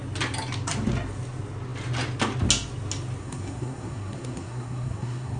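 Several knocks and clunks as a whole plucked chicken is handled and stood on a gas stove's burner, the loudest about two and a half seconds in, over a steady low hum.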